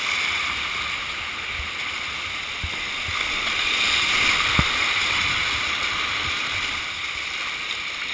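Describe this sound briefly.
Whitewater rapids rushing around a kayak, swelling and easing as the boat moves through the drops, with a few sharp knocks along the way.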